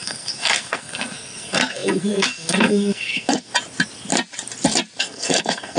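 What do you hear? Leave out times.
Knife chopping yard-long beans on a metal tray.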